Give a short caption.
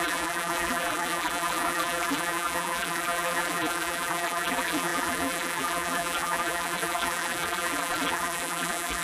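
Wen 5-inch metal-cutting band saw running steadily, its blade cutting through metal stock under light hand pressure.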